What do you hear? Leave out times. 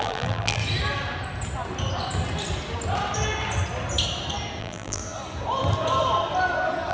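Gymnasium crowd and players calling and shouting during a basketball game, with a basketball bouncing on the hardwood floor, all echoing in a large hall.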